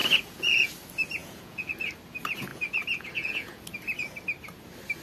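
Two-week-old broiler chicks peeping: a stream of short, high, falling cheeps in quick succession, with a few faint knocks among them.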